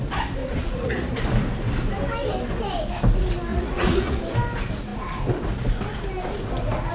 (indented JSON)
{
  "title": "Red Lane Cottage, Oxford Rd, Reading, UK - Harvest at St Leonards",
  "date": "2017-09-17 14:00:00",
  "description": "Sitting with other parents and their young children in the rear gallery of St Leonards Church for harvest festival celebrations with pupils from the local primary school. (Binaural Luhd PM-01s on Tascam DR-05)",
  "latitude": "51.53",
  "longitude": "-1.07",
  "altitude": "163",
  "timezone": "Europe/London"
}